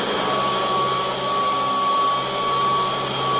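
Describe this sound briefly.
Vintage Royal Model 608 commercial upright vacuum cleaner running steadily with a high-pitched whine, as it is pushed back and forth over shag carpet.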